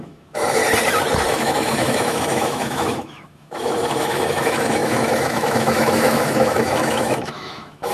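Air blown by mouth into a clogged Rheem furnace condensate drain tube, bubbling and rattling through the water in the condensate trap. It comes in long blows of a few seconds each, broken by three short pauses for breath, the clog not clearing.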